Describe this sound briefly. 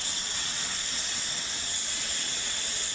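Dassault Mirage F1's Atar turbojet running as the fighter taxis, a steady jet roar with a high, multi-toned whine.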